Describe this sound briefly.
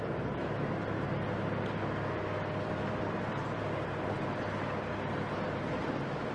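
Hitachi KMC 520 BTV demolition excavator's diesel engine and hydraulics running steadily, with the hiss of a dust-suppression water spray.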